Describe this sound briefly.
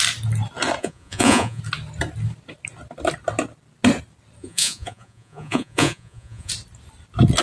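Irregular clicks, taps and scrapes of plastic control knobs being twisted and pulled by hand off the potentiometer shafts of a Taffware V8S sound card.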